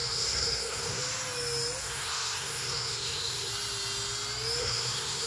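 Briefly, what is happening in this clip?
Handheld power sander with a sanding disc working a red pine slab: a steady high motor whine whose pitch dips and rises as the disc is pressed and moved over the wood.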